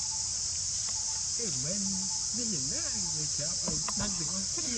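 Steady high-pitched drone of an insect chorus, with people's voices talking in the background from about one and a half seconds in and a couple of sharp clicks around four seconds.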